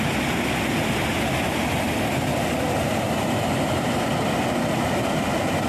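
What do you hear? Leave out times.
Steady rushing of a swollen, muddy stream running high after a flood, with water spilling over low weirs.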